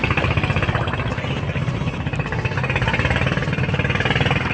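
Small boat engine of a motorized outrigger bangka running with a rapid, steady chugging beat.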